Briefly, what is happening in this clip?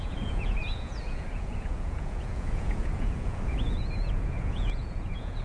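Wind buffeting an outdoor microphone with a steady low rumble.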